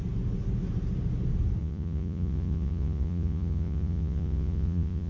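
Steady low rumble of road and engine noise inside a moving car's cabin, with tyres running on a rain-wet road.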